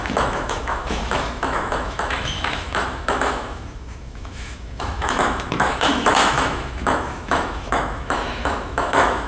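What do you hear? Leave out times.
Table tennis ball being hit back and forth in rallies, a quick series of sharp clicks as it strikes the bats and bounces on the table, with short pauses between points.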